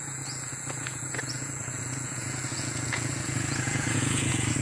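A vehicle's engine hums steadily and grows gradually louder, loudest near the end, as it approaches along the road.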